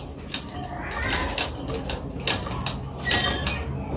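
Sewing machine stitching slowly through a fabric collar strip, its needle mechanism giving an uneven run of clicks, about two or three a second.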